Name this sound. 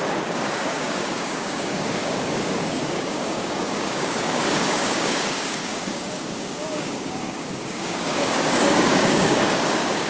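surf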